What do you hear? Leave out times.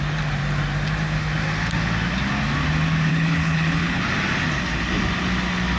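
Heavy diesel engine of a Bell 4206D scraper tractor working under load while pulling a scraper, its pitch stepping up and down with revs and gear changes.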